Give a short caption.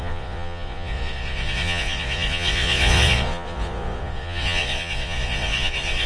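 Tractor engine running and driving a belt-driven jaw crusher that has not been run in a while, the engine speed rising and falling several times as it turns the crusher over.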